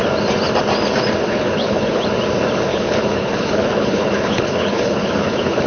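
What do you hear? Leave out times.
Steady low whir of a forced-air egg incubator's fan.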